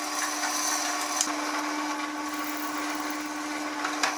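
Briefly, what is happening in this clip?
Benchtop drill press motor running steadily as a twist drill bit bores a hole into a burlap micarta knife-handle block.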